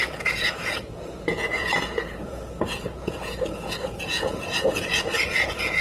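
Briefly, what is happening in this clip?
Metal spoon stirring a thick chocolate ganache mixture in a ceramic bowl, scraping steadily against the bowl. It stops briefly several times, and the spoon clinks against the bowl now and then.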